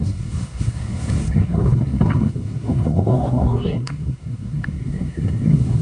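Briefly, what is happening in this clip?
Wind buffeting the camera microphone, a heavy low rumble.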